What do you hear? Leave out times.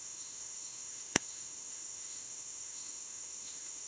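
Steady chorus of crickets in the woods: a continuous high-pitched drone with fast, evenly repeating chirps.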